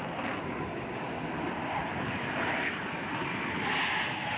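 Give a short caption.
Loud jet engine noise from F/A-18 fighter jets flying past in formation, with slow sweeps up and down in pitch as they pass.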